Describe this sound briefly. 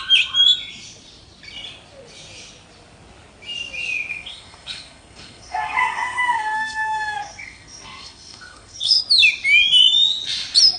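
Oriental magpie-robin singing in its cage.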